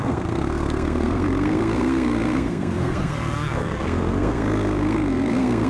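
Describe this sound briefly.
Motocross bike engine revving hard and repeatedly, its pitch rising and falling over and over as the rider races around the dirt track.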